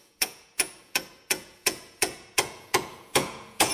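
Hammer blows driving a ball-joint splitter into a seized tapered ball joint on a Volvo V50's front suspension: a steady run of about eleven metal strikes, roughly three a second, getting harder. The last, loudest blow near the end rings out sharply.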